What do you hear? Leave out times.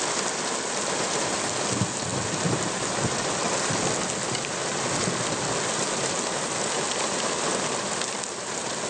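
Heavy downpour: steady, dense rain hiss throughout.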